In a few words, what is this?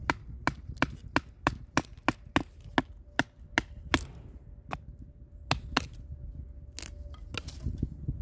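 knife chopping wood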